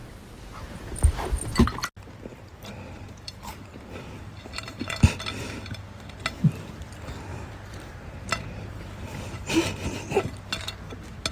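A dinner plate clinking and tapping now and then as it is handled, in a series of short, irregular clicks and knocks.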